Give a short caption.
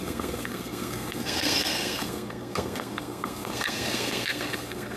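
Handling noise from a camera being lowered and repositioned: scattered small clicks and knocks.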